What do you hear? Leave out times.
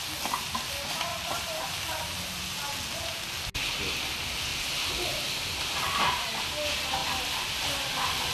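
Sliced mushrooms sizzling as they fry in oil in a nonstick pan, with a spatula stirring them and scraping against the pan.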